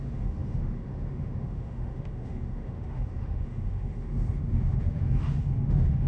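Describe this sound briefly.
Car cabin noise while driving at town speed: a steady low rumble of engine and tyres heard from inside the car.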